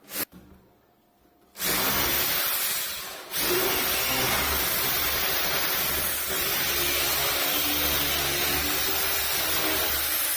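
Electric drill boring into the edge of a wooden door to cut out a lock mortise. There is a brief blip of the trigger near the start, a short run about one and a half seconds in, then one long steady run of about seven seconds that stops about a second before the end.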